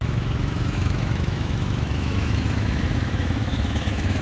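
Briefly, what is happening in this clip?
Street traffic noise, with a motorbike engine running close by.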